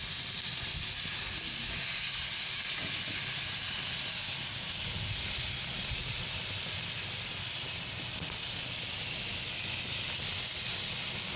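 Two nearly done steaks, just turned, sizzling steadily on a gas grill's ribbed griddle plate, with one faint click about eight and a half seconds in.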